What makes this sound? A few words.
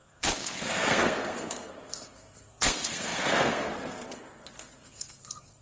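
rifle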